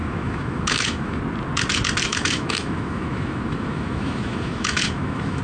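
Short, sharp clicks over faint background hiss: a couple about half a second in, a fast run of about eight between one and a half and two and a half seconds in, and another pair about four and a half seconds in.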